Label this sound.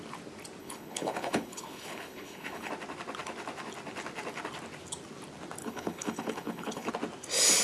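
gum chewing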